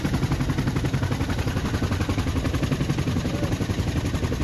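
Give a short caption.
CH-47 Chinook tandem-rotor helicopter running on the ground, both rotors turning. A loud, steady, rapid beat of blade chop over the whine of its twin turboshaft engines.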